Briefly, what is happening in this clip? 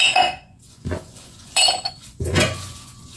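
Tap water running into a stainless-steel sink.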